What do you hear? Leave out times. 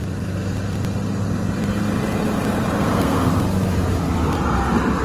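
A car driving past on the road.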